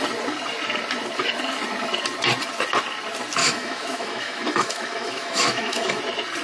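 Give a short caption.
KitchenAid stand mixer running on slow speed, its flat beater churning mashed taro and water into poi in a stainless steel bowl: a steady motor hum with irregular wet slaps and knocks.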